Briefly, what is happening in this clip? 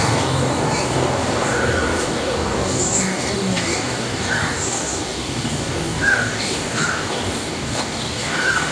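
Birds chirping in the background, short scattered calls over a steady background rush.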